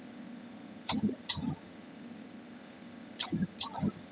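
Computer mouse clicking in quick pairs, double-clicks on spreadsheet column borders to widen the columns. One pair comes about a second in and a few more follow from about three and a half seconds in.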